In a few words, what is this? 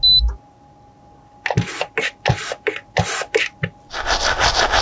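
electric grinder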